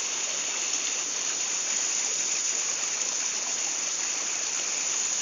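Small stream running over rocks, a steady faint rush of water spilling down a short cascade.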